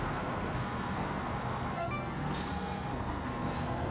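Fire engine's diesel engine running as it drives slowly past close by, with a sudden hiss about two and a half seconds in that lasts about a second.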